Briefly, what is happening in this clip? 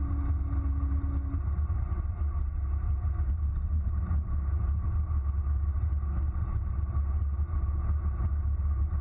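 Wind rushing over a bicycle-mounted GoPro's microphone on a fast downhill ride: a loud, steady low rumble.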